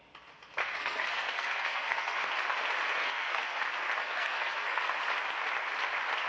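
The last of a choir's final chord dies away, then an audience breaks into applause suddenly about half a second in and keeps clapping at a steady level.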